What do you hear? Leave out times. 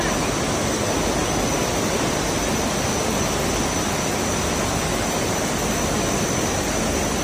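Steady machine noise of a running milk bottling line, its conveyors and packing machines giving an even hum with a faint high whine.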